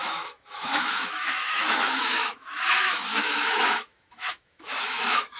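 A hand scraper dragged across the face of a freshly sawn hard maple slab, clearing sawdust off the wood in several long scraping strokes with short pauses between them.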